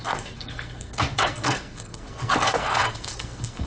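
Short rustles and clicks from a wax-paper card pack being handled, a few quick ones and then a longer crinkle about two and a half seconds in.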